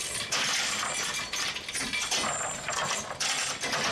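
Irregular metallic rattling and clinking, loud and continuous, from a river hand ferry's steel cable and fittings straining in flood current.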